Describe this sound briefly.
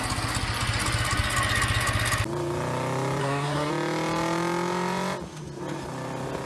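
Ford Model T four-cylinder engine running as the car drives along the road, with wind and tyre noise on the microphone.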